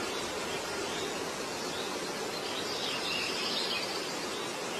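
Steady outdoor ambience of a paved city square, with faint high chirps twice.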